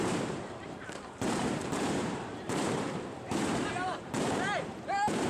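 Strings of firecrackers crackling in repeated bursts, each starting suddenly and fading over about a second, with voices calling out from the crowd near the end.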